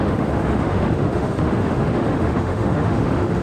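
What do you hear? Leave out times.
Steady, loud wind noise buffeting the microphone from a moving car, over the rumble of a diesel freight locomotive running alongside.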